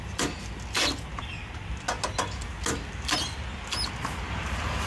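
A series of sharp, irregular clicks and knocks, about eight in all, as tools are picked up and handled while working on the mower.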